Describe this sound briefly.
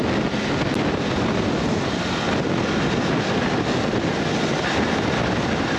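A motor vehicle running at a steady pace: a continuous rush of noise with a low engine drone underneath, its pitch wavering slightly.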